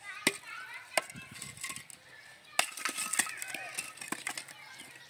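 About half a dozen sharp chopping or knocking strikes at irregular intervals, the loudest about two-thirds of half a second in.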